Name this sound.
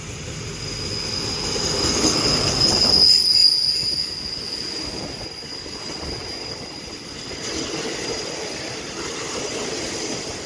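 train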